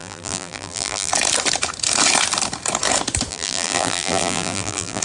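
Foil Topps Chrome trading-card pack crinkling as it is handled and torn open, an irregular crackle that peaks twice, about one and a half and three and a half seconds in.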